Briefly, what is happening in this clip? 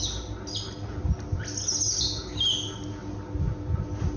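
Baby macaque crying: about four shrill, high-pitched squealing cries, each falling in pitch.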